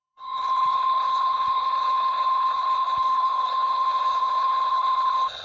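NOAA Weather Radio 1050 Hz warning alarm tone from a handheld weather radio's small speaker. It is one steady, loud, high tone that starts about half a second in and cuts off abruptly about five and a half seconds in, leaving radio hiss. The tone signals that a flash flood warning broadcast is about to follow.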